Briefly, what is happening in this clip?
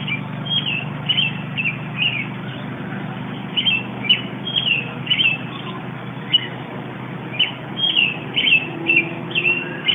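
An owl hooting a series of about eight hoots, the last one long and falling, while small birds chirp in short bursts throughout.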